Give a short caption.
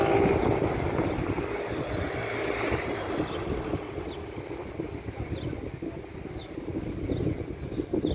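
Street traffic: cars passing one after another, each swelling and fading away, with a quieter lull between them and a few abrupt breaks in the sound.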